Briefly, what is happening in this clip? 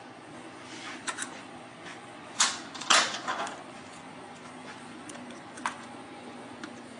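Metal hand tools clinking and tapping against the generator while the valve cover bolts are loosened.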